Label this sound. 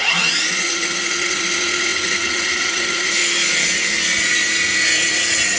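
circular saw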